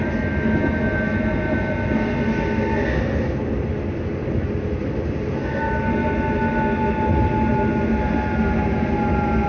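Class 334 electric multiple unit's traction motors whining under a steady rumble of wheels on rail, heard from inside the carriage. The whine falls slowly in pitch as the train slows, dies away about three seconds in and returns about five and a half seconds in.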